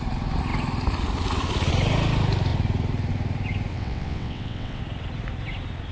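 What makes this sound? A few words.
vehicle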